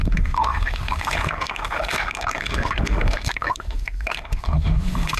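Seawater sloshing, gurgling and splashing right on a waterproof action camera's housing as it goes under the surface and comes back up, with many small pops and a low rumble from the water moving over the microphone.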